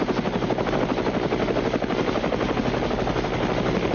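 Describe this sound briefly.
Helicopter running: a steady, rapid rotor-blade chop with a thin, high steady whine above it.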